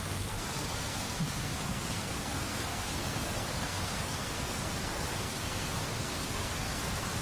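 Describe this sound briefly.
Heavy rain pouring down in a steady, dense hiss, with a low rumble underneath and no breaks.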